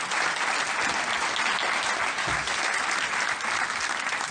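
Audience applauding, many people clapping steadily, easing off slightly near the end.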